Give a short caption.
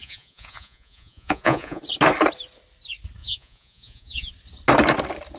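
A small axe striking hard, stony ground in irregular single blows.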